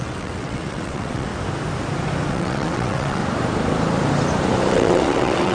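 Street traffic: a vehicle driving past, getting louder to its loudest about four and a half seconds in, then easing off.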